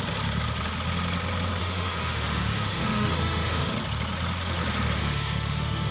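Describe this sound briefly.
Engines of a Massey Ferguson 240 tractor and an old Toyota Corolla running under load as the two vehicles, hitched together, pull against each other. The engine note holds steady.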